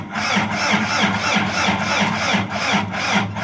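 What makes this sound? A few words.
tractor engine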